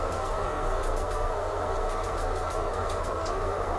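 Light hammer taps on hot steel against an anvil, several half a second in irregular clusters, as a forged handle end is shaped. A steady hum runs underneath.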